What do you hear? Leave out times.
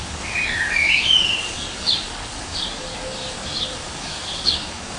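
Forest birds calling.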